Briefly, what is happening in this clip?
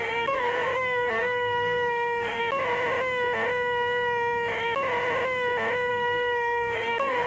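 A man's voice holding a high, whining 'eeeeh' at one steady pitch, over and over in a loop with short breaks: the 'most annoying sound in the world'.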